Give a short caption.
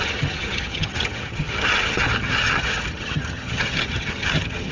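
Grass blades rustling and scraping against the housing of a GoPro strapped to a dog as it noses through long grass, in irregular hissy bursts with a few sharp knocks.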